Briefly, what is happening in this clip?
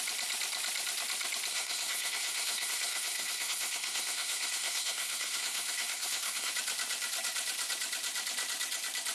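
Weeden No. 14 toy steam engine running steadily at speed, making a rapid, even ticking clatter.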